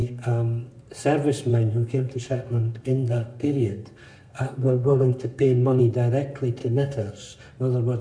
Shetland Museum & Archives, Hay's Dock, Shetland Islands, UK - Excerpt of interview with Brian Smith, talking about Truck
This is an excerpt of a discussion between myself and Brian Smith in the Shetland Museum, about the horrendous Truck system. The Truck system was in operation in Shetland between the 1840s and the 1940s, and was an exploitative relationship between merchants and knitters, whereby knitters were paid in useless goods like sweets and tea for their amazing handiwork. These women were then forced to barter these useless goods with farmers and other merchants for stuff they could actually eat, like bread and potatoes. Brian Smith is the archivist at the Shetland Museum and Archives and is very knowledgeable about Truck. Here he talks about how the Truck system operated even after it was officially made illegal.
3 August 2013, 16:30